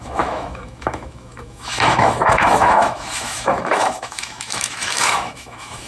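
Hardcover picture book being opened and its pages turned: paper and cover rustling and crinkling in short, irregular bursts, loudest about one and a half to two and a half seconds in.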